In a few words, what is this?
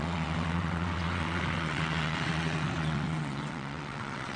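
car engine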